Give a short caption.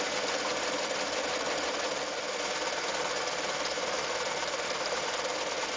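Janome New Home 552 electric sewing machine running steadily, sewing decorative stitches through fabric, its motor and needle mechanism running at an even pace.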